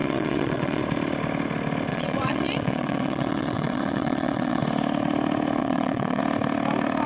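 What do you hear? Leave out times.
Single-seat gyrocopter's engine running steadily as the machine taxis.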